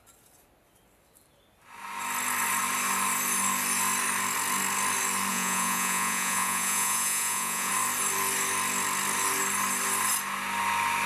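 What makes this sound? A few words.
power tool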